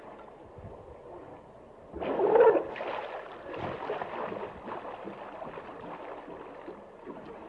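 Water sloshing and gurgling, irregular and unsteady, with a louder surge about two seconds in.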